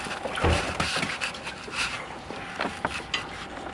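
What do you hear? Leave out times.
Handling noise on a small fishing boat while a caught fish is unhooked.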